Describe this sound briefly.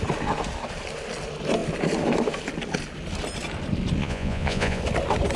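Mountain bike ridden over a rough trail: tyres rolling on dirt and rocks with a steady rumble, and irregular knocks and rattles from the bike over bumps.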